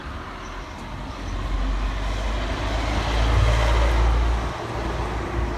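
A vehicle passing on a nearby street: a rumble and tyre hiss that swells to its loudest about three and a half seconds in, then eases slightly.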